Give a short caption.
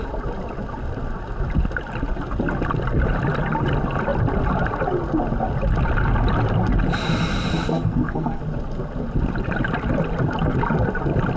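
Scuba regulator breathing underwater.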